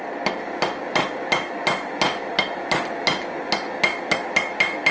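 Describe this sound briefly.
Hammer forging red-hot railroad-spike steel on an anvil.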